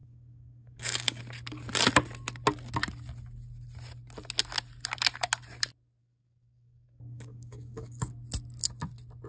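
Clear plastic wrapping being torn and crinkled off a mascara tube by hand: runs of crackling and tearing, breaking off into about a second of dead silence a little past the middle, then more crinkling. A low steady hum lies underneath.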